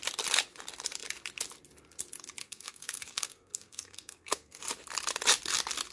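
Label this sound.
foil wrapper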